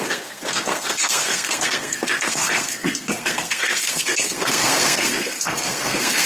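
A hand pick striking the cave's rock wall again and again in irregular blows, chipping out channels for the electrical wiring.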